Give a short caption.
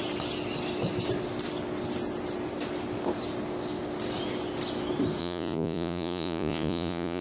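Cats batting and pouncing at a dangling wand toy on carpet: soft scrabbles, rustles and light taps over a steady low hum, with a few louder knocks late on and faint high chirps.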